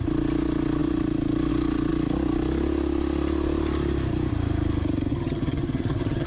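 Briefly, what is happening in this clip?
Off-road trail motorcycle engine running and revving up and down as it is ridden over hard terrain.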